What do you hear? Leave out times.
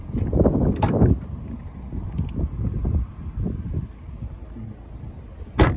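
Wind buffeting the microphone in uneven gusts.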